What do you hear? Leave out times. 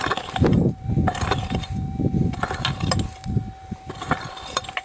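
Pick chopping and scraping into stony red dirt.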